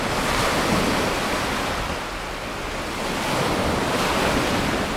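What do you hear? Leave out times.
Small waves breaking and washing up a sandy beach.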